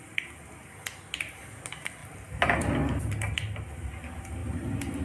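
Whole spices (mustard seeds, cumin and fennel) crackling in hot oil in a small pan, with scattered sharp pops. About halfway through, a louder low rushing noise comes in and carries on.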